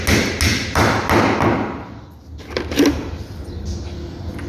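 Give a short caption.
A steel hammer with a wooden handle driving wooden dowels into glued holes in wooden table slats.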